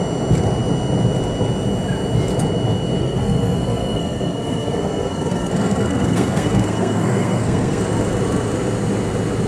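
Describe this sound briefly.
New York City subway C train running through a tunnel, heard from inside the car: a steady rumble of wheels on rails with a few sharp clicks from rail joints, over a thin steady high-pitched tone.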